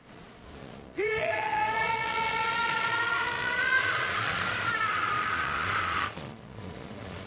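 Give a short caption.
Anime character voices screaming in two long, high-pitched held yells.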